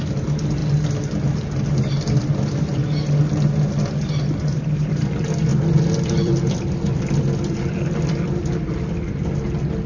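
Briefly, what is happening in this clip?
Hot cooking water poured from a pot into a stainless steel sink, splashing steadily onto the metal and running to the drain.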